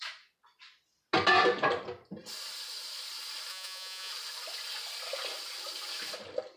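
A sharp clatter of dishware in the kitchen sink, then the kitchen faucet runs in a steady stream for about four seconds with hands working under it, and is shut off.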